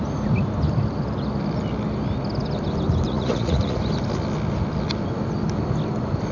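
Small songbirds singing faintly over a steady low outdoor rumble, with a repeated trilling phrase about three seconds in and a couple of sharp clicks near the end.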